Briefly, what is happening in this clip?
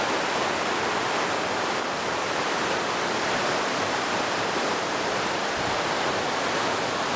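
Fast, swollen river rushing over rocks below in white-water rapids: a loud, steady rush of water that does not let up.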